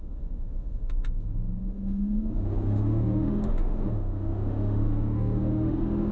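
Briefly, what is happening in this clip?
Ram TRX's supercharged 6.2-litre V8 with an AWE 0FG exhaust, heard from inside the cabin.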